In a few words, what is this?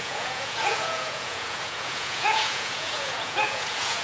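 animal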